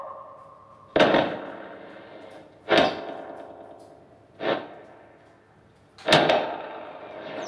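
Amplified noise performance through a guitar amp and effects: five sharp, distorted hits about a second and a half apart, each dying away in a long reverb tail.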